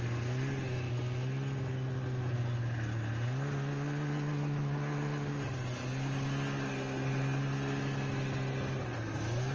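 Snowmobile engine running steadily under throttle, its note stepping up about a third of the way in, then dipping briefly twice as the throttle is eased and picked up again.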